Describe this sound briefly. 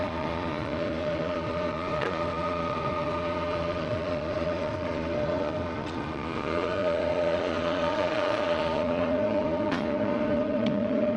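Pakistan Railways GEU-40 diesel-electric locomotive standing close by with its engine running, a steady loud rumble with several constant whine tones.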